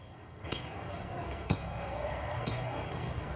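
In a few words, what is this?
lovebird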